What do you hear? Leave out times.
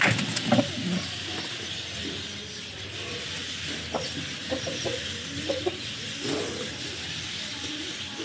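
Domestic pigeons cooing in a wooden loft, low and irregular, with scattered sharp knocks.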